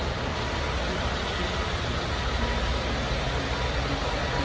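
Steady vehicle noise: an even low rumble with hiss above it, no distinct knocks or changes.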